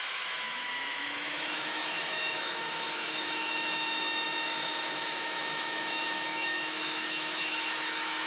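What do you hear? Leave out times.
Light knocks and rubbing of wooden panels being handled.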